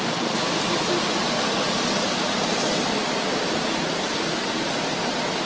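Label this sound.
rain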